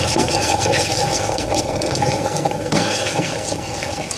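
A metal spoon stirring cornstarch thickening into peas in a stainless steel saucepan, with a few sharp clinks of the spoon against the pan, the loudest about two and a half seconds in. A faint steady sizzle from the stovetop runs underneath.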